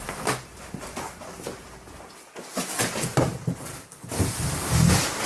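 Large cardboard shipping box being lifted and handled, rustling and scraping, with a few sharp knocks, the loudest about three and a half seconds in.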